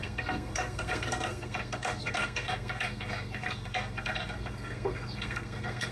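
Irregular small clicks and ticks of a clamp knob being turned by hand to tighten a moving-head light onto its mounting bracket, over a faint steady hum.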